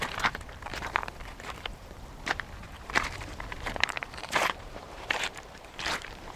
the city, the country & me: october 3, 2010
Middelhagen, Germany, October 2010